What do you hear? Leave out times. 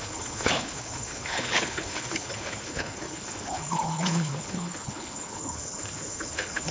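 A steady high-pitched insect drone.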